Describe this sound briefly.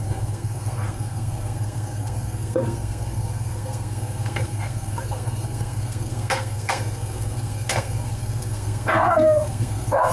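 A pot of food being cooked on a stove.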